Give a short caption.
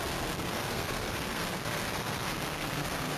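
Vehicle engine running at a steady speed under heavy wind and road noise on the microphone. The sound is very loud and distorted, with an unchanging low hum.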